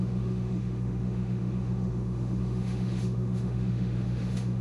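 Steady low machine hum of kitchen equipment running, with a few faint light ticks.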